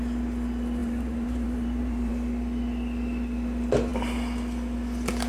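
Steady low electrical hum with one sharp click about three and a half seconds in and a fainter click near the end.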